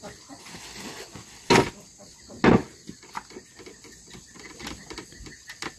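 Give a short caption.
Hammer blows on wood.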